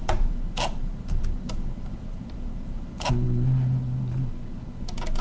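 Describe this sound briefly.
About a dozen sharp, irregularly spaced clicks from a computer mouse and keyboard.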